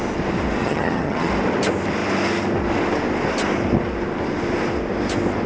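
A small 4.5 m boat running at speed: its engine makes a steady drone under heavy wind buffeting the microphone and the rush of spray along the hull.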